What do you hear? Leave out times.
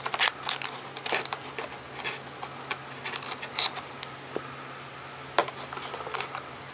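Hobby knife cutting a servo slot into a foam tail boom: many short strokes in irregular runs.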